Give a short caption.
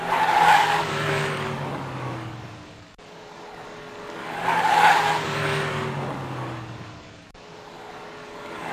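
A car driving past.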